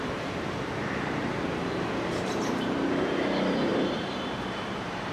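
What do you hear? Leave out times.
Steady noise of road traffic.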